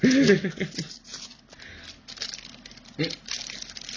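Crinkling of Magic: The Gathering Kaldheim set booster pack foil wrappers being handled, in small irregular crackles. A short burst of voice near the start is the loudest sound, with another brief one about three seconds in.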